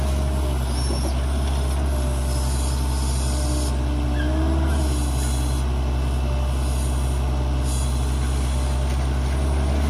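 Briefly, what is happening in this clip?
Pel-Job mini excavator's diesel engine running steadily while it digs mud out of a pond edge.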